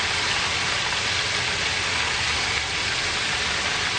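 Shrimp deep-frying in very hot oil: a loud, steady sizzle of vigorously bubbling oil with a low rumble underneath.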